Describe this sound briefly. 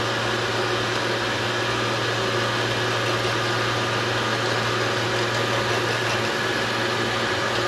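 eMotion Tech 3D printer running, a steady machine hum and whir from its fans and motors with no breaks or changes in level.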